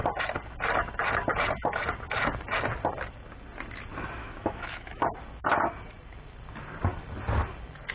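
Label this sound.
hand tools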